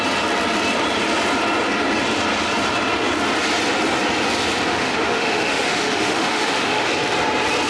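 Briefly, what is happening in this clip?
Harrier II jump jet's Pegasus turbofan running at hover power.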